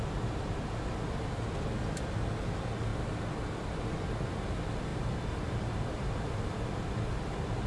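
Steady flight-deck noise of a Boeing 737NG on final approach: airflow and engine noise, with the aircraft in landing configuration, gear down and flaps 40. A faint brief click about one and a half seconds in.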